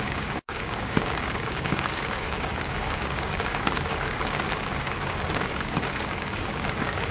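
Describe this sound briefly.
Steady rain falling on a black vinyl umbrella, heard from beneath the canopy.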